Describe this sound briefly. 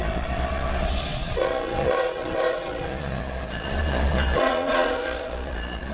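Diesel freight locomotive's multi-chime air horn sounding three blasts, the first longest, over the low rumble of the locomotives and rolling train.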